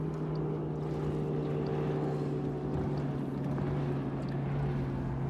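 Small boat's motor running steadily at trolling speed, an even low hum with water and wind noise.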